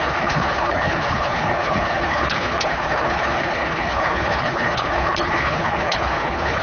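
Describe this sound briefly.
GE Dash 9-40CW diesel locomotives running steadily with a low rumbling drone.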